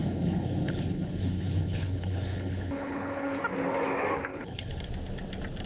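Chairlift running as the chair carries its riders out of the loading station: a steady low rumble with light clicks and clatter from the chair and ski poles, and a brief humming tone from about two and a half to four and a half seconds in.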